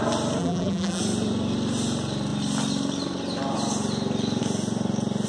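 Small petrol engine of a push lawn mower running steadily as it cuts the grass.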